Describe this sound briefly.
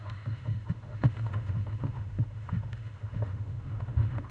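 Wind buffeting the microphone on a sailing dinghy under way, with a rumbling low gust noise and water rushing against the hull.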